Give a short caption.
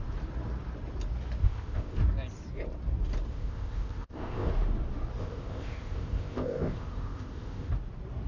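Steady low hum of the fishing boat's engine running, with indistinct voices of people on deck coming and going over it.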